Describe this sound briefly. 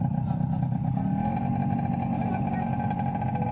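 Small motorcycle engines idling steadily.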